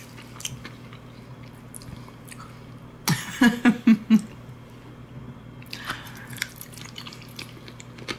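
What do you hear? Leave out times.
Close-miked eating of crab and chicken feet: chewing and biting with many sharp clicks and small cracks. A low steady hum runs underneath.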